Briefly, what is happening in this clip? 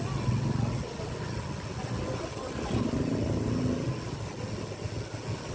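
Motor scooter engine running at low speed just ahead in street traffic.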